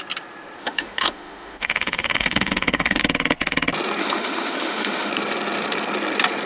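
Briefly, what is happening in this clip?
Metal tongs clinking and scraping against a stainless steel pot, over a steady hiss of simmering tomato sauce.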